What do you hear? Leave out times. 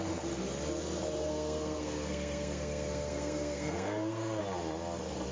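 Rally car engine running at steady revs.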